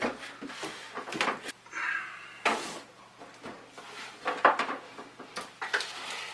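Plastic-wrapped speaker cabinets and a stereo head unit being set down and shifted on a wooden table: scattered knocks and thuds, the sharpest just before four and a half seconds in, with crinkling of the protective plastic film.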